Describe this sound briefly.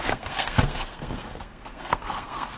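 Cardboard shipping box being handled and turned over.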